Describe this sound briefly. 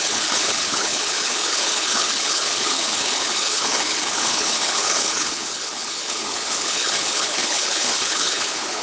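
Electric hand mixer running steadily, its beaters whirring through cake batter as flour is added a little at a time.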